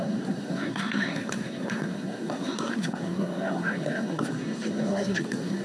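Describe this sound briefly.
Pickleball rally: a paddle striking the hard plastic ball again and again with sharp pocks at irregular intervals.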